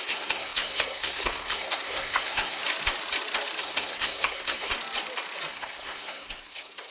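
Black mechanical sewing machine running, its needle and shuttle mechanism making a rapid, steady clatter of stitches that fades over the last couple of seconds.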